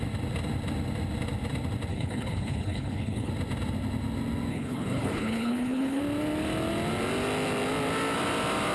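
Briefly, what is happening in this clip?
Onboard engine of a winged open-wheel race car at racing speed.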